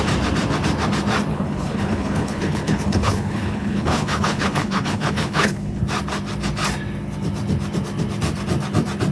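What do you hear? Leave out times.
A cloth rubbing back and forth on the floor in quick, repeated strokes, wiping up a spill of paint.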